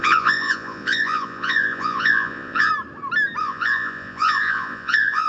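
A bird calling over and over: short honking notes that rise and fall in pitch, in quick groups of two or three, about one group a second.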